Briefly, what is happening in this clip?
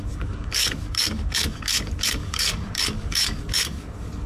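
Hand ratchet clicking in several runs of quick strokes, with short pauses, as a rear brake caliper bolt is undone.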